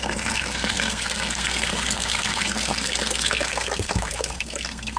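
Muddy rinse water pouring and trickling out of a tipped plastic bucket of live mud crabs, easing off near the end as the bucket drains.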